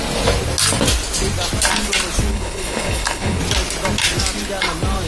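Scattered light clicks and taps from a USB charging cable and its plug being handled against a small plastic mini fan and pushed into the fan's charging port, about eight separate clicks.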